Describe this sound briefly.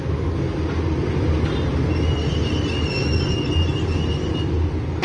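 Bakery production-line machinery running steadily, the dough-sheeting conveyor and revolving bread oven, with a low rumble and a faint high whine.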